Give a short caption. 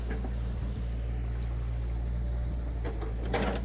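Mini excavator's diesel engine running steadily, under the continuous rush and splash of water pouring through a breach in a beaver dam into the pool below. A few sharp knocks and cracks stand out as the machine works the dam.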